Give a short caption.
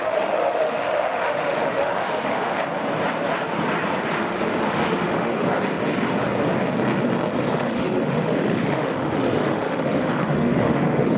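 Large jet bomber's engines: a loud, steady rush of jet noise.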